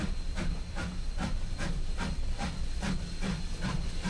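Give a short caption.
Durango & Silverton K-36 narrow-gauge steam locomotive No. 480 working upgrade.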